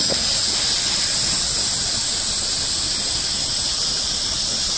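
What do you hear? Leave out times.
Handheld fiber laser welder hissing steadily as it welds 1 mm aluminium sheet.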